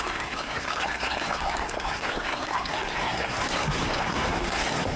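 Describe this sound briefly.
Shallow forest stream running and trickling over stones in a steady babble, with occasional soft knocks of footsteps.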